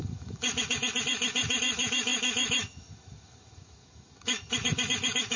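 Honda Titan motorcycle's horn honked in two stuttering blasts, the first about two seconds long and the second just over a second, with a short pause between.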